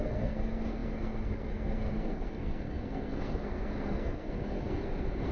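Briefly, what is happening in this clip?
Motorcycle engine running under way.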